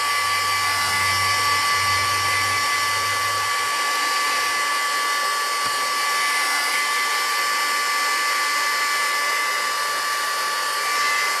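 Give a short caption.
Handheld craft heat tool running steadily, blowing hot air to dry tacky gel-printed paper. It makes a continuous airy rush with a steady high fan whine.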